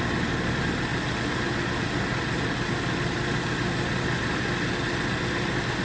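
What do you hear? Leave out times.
Rice combine harvester's engine running steadily at an even pitch, a constant drone with no change in speed.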